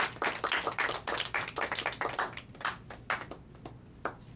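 A few people clapping in applause at the end of a poem, the single claps plainly apart; the clapping thins out about three and a half seconds in, with a last clap near the end.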